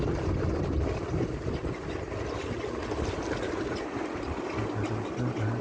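Wind buffeting the microphone of a moving motorcycle, with the motorcycle's engine running underneath; a low, steady engine note comes through more clearly near the end.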